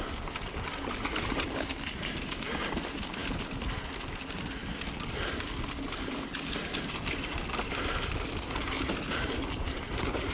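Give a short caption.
Mountain bike ridden fast over rough dirt singletrack: tyres on the trail and the bike's chain and parts rattling and clattering over the bumps. The Box nine-speed drivetrain is sitting between gears after the rear derailleur was smashed on a log, and the rider says it doesn't sound good.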